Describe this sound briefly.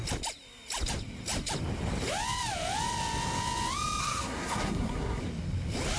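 Brushless motors and props of a 5-inch FPV racing quad (Armattan Titan 2306 2450 kV motors on 5045 props) whining, the pitch rising and falling with the throttle.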